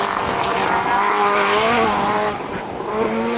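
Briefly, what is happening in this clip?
Rally car engine revving hard as the car passes at speed.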